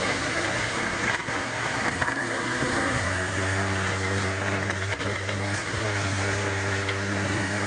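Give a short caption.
John Deere 260 skid steer's diesel engine running as the machine works the dirt, over a steady background noise.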